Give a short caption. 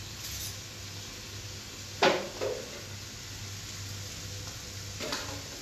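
Food sizzling as it fries in a frying pan on a gas stove, stirred with a wooden spatula that knocks and scrapes against the pan at irregular moments.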